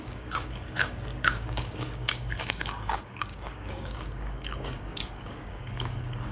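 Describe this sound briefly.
Close-miked eating: a person chewing and biting food.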